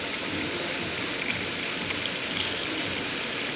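Blue windshield washer fluid pouring steadily from a jug into the washer reservoir's filler neck, a continuous trickle of liquid. It is a long pour into a reservoir that takes a lot of fluid.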